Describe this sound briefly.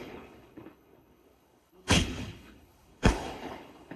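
Fireworks going off.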